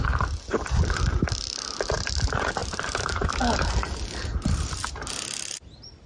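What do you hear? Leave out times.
Footsteps on a rocky, gravelly dirt trail, a scatter of irregular crunches and clicks.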